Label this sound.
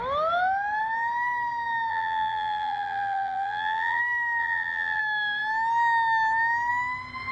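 siren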